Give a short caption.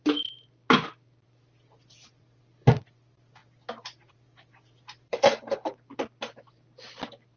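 Plastic blender cups, pitcher and lids being handled on a table.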